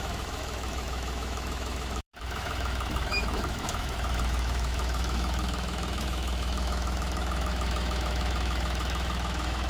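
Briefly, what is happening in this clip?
Greengold combine harvester's diesel engine running steadily with a low, even drone, its drives turning over.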